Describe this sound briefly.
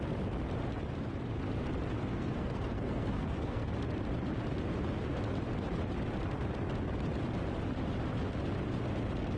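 Aeroprakt A22 LS light aircraft in cruise: steady, loud engine drone mixed with rushing wind, heard from a camera mounted outside the airframe with wind buffeting the microphone.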